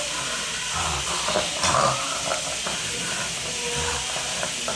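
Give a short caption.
Steady hiss, with faint soft breathing and rustling now and then.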